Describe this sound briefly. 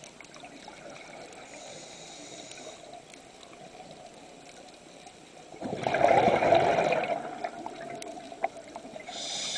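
Scuba diver breathing through a regulator underwater.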